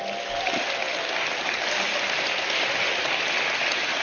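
Conference audience applauding steadily after a line of a speech.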